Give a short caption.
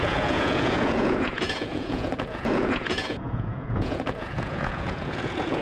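Skateboard wheels rolling over concrete with a steady rough rumble, broken by a few sharp clacks of the board popping and landing on ledges and ramps. The sound breaks off abruptly a few times between clips.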